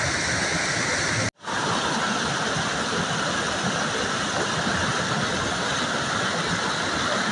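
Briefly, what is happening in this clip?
Steady rushing of a small waterfall and beck in spate, brown floodwater pouring over limestone ledges into a swollen river.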